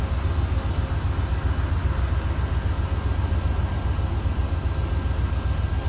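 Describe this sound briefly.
Amtrak GE Genesis diesel locomotive idling while stopped, a steady low rumble with a faint steady hum above it.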